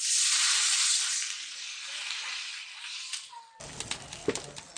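Water poured into a hot kadai of oil-fried potatoes and spices hits the oil with a sudden loud sizzle, which fades over a couple of seconds. Near the end comes a run of sharp clicks and crackles.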